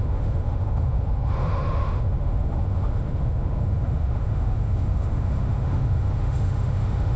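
Western Star semi truck's diesel engine and road noise heard inside the cab while cruising: a steady low drone. A brief higher tone sounds for under a second about one and a half seconds in.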